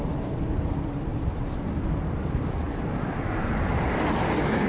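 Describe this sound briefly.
Wind rushing over the microphone of a cyclist's camera while riding, mixed with the steady hum of motor traffic on the road alongside.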